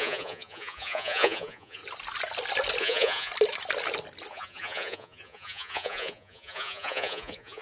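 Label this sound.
water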